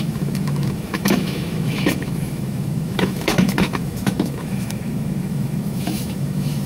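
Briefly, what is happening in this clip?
Camcorder handling noise.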